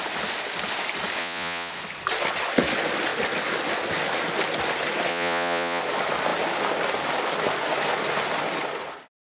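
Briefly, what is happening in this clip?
Water gushing from a pipe outlet and splashing into a concrete tank.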